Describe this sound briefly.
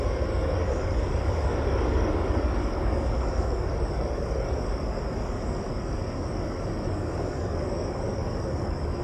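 Jet airliner engine noise at an airport.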